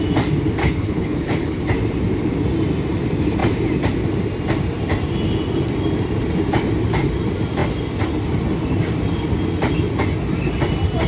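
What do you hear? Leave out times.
Indian Railways express passenger coaches rolling past close by: a steady rumble of wheels on rail, with irregular clicks as the wheels cross rail joints and a faint high wheel squeal now and then.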